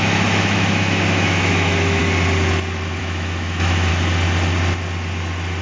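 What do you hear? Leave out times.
Caterpillar 740 articulated dump truck's diesel engine running hard while the body tips to dump its load.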